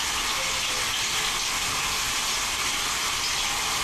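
Tap water running steadily as caulk is rinsed off a finger.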